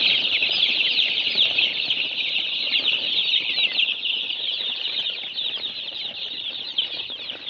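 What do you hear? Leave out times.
A large flock of baby chicks peeping all at once.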